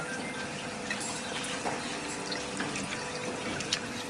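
Ramen-shop background of water running steadily, like a kitchen tap or washing-up, with a few light clicks scattered through it.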